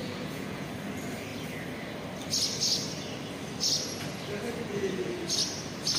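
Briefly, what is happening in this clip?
Small birds chirping: about eight short, high chirps, some in quick pairs, scattered over a faint steady outdoor background.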